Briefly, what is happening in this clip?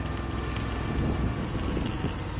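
Motorcycle engine running at a steady cruise.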